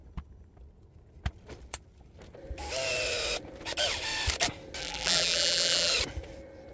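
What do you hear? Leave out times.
Small electric screwdriver driving screws into a 3D-printed plastic speaker plate, running in several short bursts with its motor whine sagging and rising as each screw seats. Light clicks and taps of parts being handled come before it.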